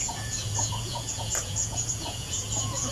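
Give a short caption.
Chickens clucking off and on, over a steady, even chirping of insects and a low hum.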